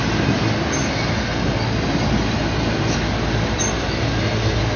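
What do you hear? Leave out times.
Double-stack container freight train rolling past: a steady rumble and rush of steel wheels on the rails.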